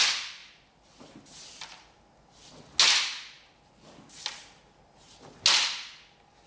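Bamboo kendo shinai striking against each other: one shinai knocks the other down and aside. There are three sharp, loud clacks about two and a half seconds apart, with fainter knocks between them.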